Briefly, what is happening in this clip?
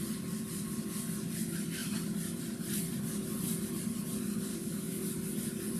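Whiteboard eraser wiping a marker-written whiteboard in irregular strokes, a soft rubbing hiss, over a steady low room hum.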